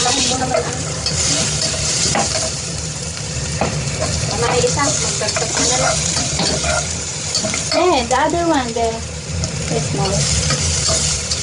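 Aromatics (chopped ginger, garlic and onion) frying in a small nonstick saucepan with a steady sizzle, stirred and scraped with a slotted spatula that clicks irregularly against the pan. A brief wavering squeal about seven and a half seconds in.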